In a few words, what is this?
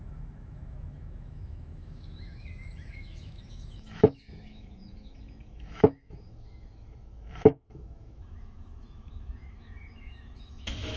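frying food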